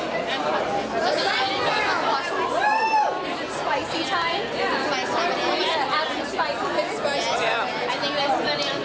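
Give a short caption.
Crowd chatter: many people talking at once in a large room.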